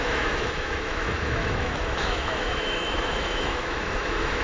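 Motorcycle riding over milled, grooved asphalt: steady wind and road rumble on the camera microphone, with the engine and tyre noise underneath. A faint high tone sounds briefly midway.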